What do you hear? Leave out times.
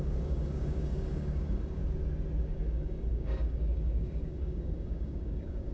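Steady engine and road rumble inside a moving van's cabin in city traffic, with car horns honking.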